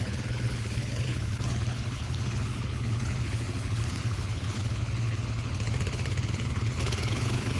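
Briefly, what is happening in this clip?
ATV quad bike engine running steadily under way, a constant low drone with rough noise above it.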